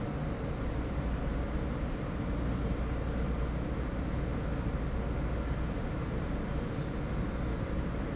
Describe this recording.
Station Message Broadcast, At the station platform